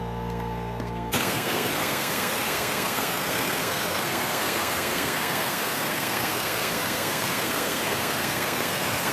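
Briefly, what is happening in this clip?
Pressurized abrasive blaster firing baking-soda media through its nozzle onto a painted steel frame, stripping the paint.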